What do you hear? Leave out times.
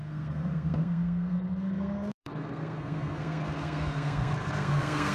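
Racing car engines in a run of short trackside clips.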